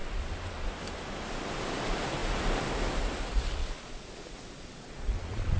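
A rushing noise with a low rumble under it, swelling about two to three seconds in, ebbing a little after four seconds and rising again near the end.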